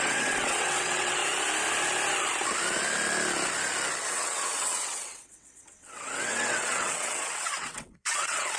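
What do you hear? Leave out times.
Makita electric jigsaw cutting through a wooden board.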